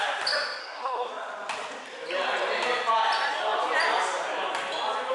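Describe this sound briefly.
Indoor volleyball in a gymnasium: the ball is struck and bounced again and again with sharp, echoing smacks, among players' shouting voices, all with the reverberation of a large hall.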